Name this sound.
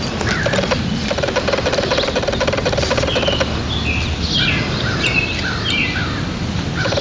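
outdoor ambience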